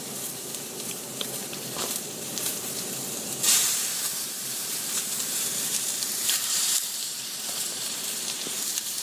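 Chicken breasts sizzling in hot olive oil in a cast iron skillet. The sizzle flares louder each time another breast is laid into the pan, most strongly about four seconds in.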